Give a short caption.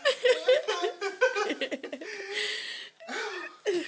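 Loud laughter with wordless vocal exclamations, ending in a long held voice sound.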